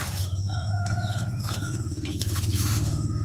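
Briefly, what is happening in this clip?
Chickens calling faintly in the background, a few short calls, over a steady low hum, with a few light ticks and brief high bird chirps.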